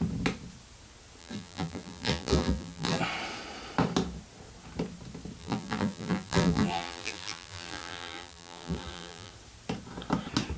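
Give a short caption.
Needle-nose pliers clicking and scraping on a metal one-way push-on keeper as it is twisted counterclockwise off a threaded stud on a plastic vacuum-line block. The sound is a scatter of faint, irregular clicks and taps.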